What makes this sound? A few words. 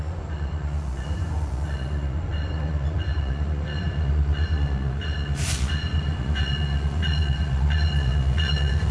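passenger train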